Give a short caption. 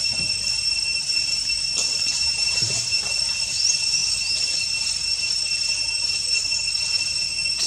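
A steady high-pitched insect drone, one unbroken whine with a higher overtone, over faint short chirps and scattered small clicks.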